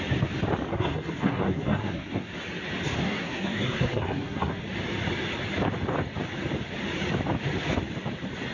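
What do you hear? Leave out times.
Goods train's freight wagons rolling through close by, a loud continuous rumble with rapid clacking of the wheels over the rail joints.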